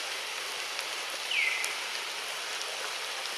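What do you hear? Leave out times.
Steady forest background hiss, with a few short, high, downward-sweeping chirps.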